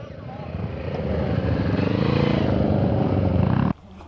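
A motorcycle engine riding up close, growing steadily louder over about three seconds, its pitch rising and then falling as it comes by, then cut off abruptly near the end.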